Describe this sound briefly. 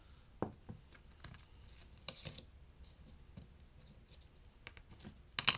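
Small handling noises of nail stamping on a metal stamping plate.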